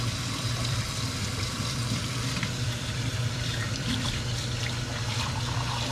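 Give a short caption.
Kitchen faucet running steadily into a stainless steel sink while a mug is scrubbed with a sponge and rinsed under the stream.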